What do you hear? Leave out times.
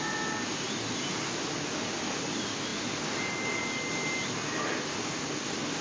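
Laser engraving machine at work marking a stone tile: a steady rushing noise of its air and fans, with a high thin whine that switches on and off several times as the head traces the design.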